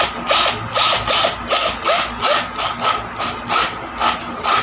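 Clicking from the front collar of an OUTOA 36 V cordless drill (chuck or torque-clutch ring) as it is twisted by hand through its detents, a dozen or so clicks at about two to three a second.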